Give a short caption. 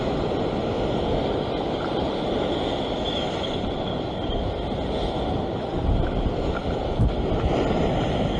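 Surf breaking and washing over rock ledges, with wind buffeting the microphone.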